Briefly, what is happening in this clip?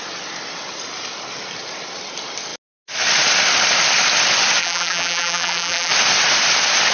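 Heavy tropical downpour: a steady, loud hiss of rain falling on flooded streets and open ground.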